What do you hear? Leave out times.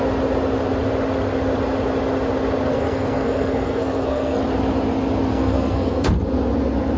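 2019 Ram Limited pickup's 5.7-litre Hemi V8 idling with the hood open, a steady hum.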